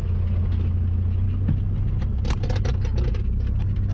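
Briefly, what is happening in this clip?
Tractor engine running steadily, heard from inside the cab, with clicks and knocks of the cab and loader rattling over the pasture.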